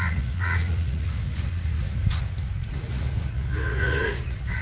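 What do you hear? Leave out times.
Crows cawing in a quick run of about five short calls.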